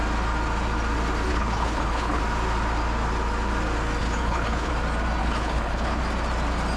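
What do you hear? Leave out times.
Universal U650 tractor's four-cylinder diesel engine running steadily, pulling a seed drill at work.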